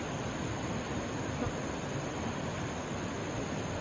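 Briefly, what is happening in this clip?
Steady forest background noise: an even rushing hiss with a constant high-pitched whine on top.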